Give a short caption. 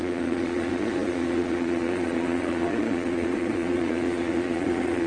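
Narrow-gauge diesel toy-train locomotive idling: a steady engine hum.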